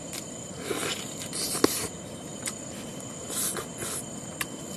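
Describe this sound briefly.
Steady high insect trilling with two constant tones, typical of crickets.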